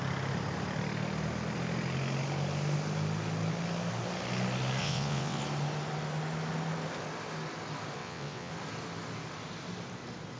Dg., Bogotá, Colombia - Paisaje Sonoro, Zona Residencial
The soundscape was recorded near Calle 80 in the city of Bogota at 6:00 pm. A place where the traffic is constant.
At this time of day, it was raining very lightly, so the street when the cars pass, it sounds damp. And since it is a residential area, you can see dogs barking, and people in the distance talking.